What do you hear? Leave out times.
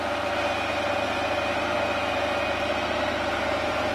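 Large farm tractor's engine running steadily under load while pulling a plough through soil.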